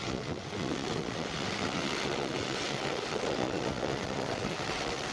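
John Deere 6140R tractor's diesel engine running steadily as the tractor drives past, pulling a loaded silage trailer.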